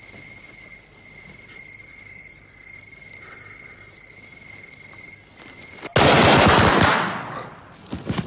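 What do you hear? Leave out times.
Insects chirping steadily.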